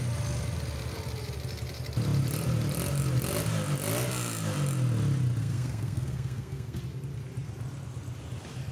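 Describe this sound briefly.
Honda Astrea Legenda's single-cylinder four-stroke engine with a newly fitted Supra X 125 carburettor, idling steadily while its air screw is being set.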